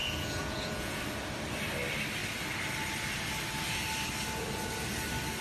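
Multi-station rotary turntable machining machine with 8 stations and 12 spindles running, a steady mechanical noise with a faint steady whine through it.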